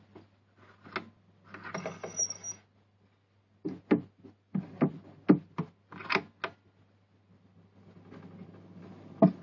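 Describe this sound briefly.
Handling noises of a Victrola acoustic gramophone being readied to play a 78.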